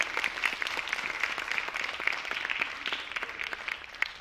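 Audience applauding, a dense patter of claps that thins and dies away near the end.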